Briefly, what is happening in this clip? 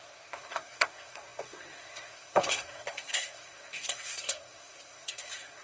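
Scattered clinks, knocks and scrapes of cookware being handled: a cast iron frying pan, bowls and utensils.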